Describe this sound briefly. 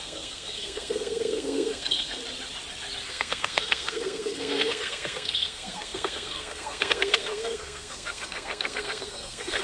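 Feral pigeons cooing in repeated low phrases, with bursts of wing flapping as birds take off and land.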